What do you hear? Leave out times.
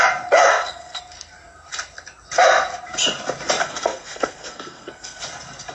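A small dog barking in short, sharp pairs, about five barks, as it attacks a rat, with smaller knocks and scuffles in between.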